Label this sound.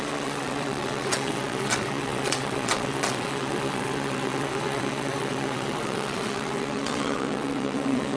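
machine hum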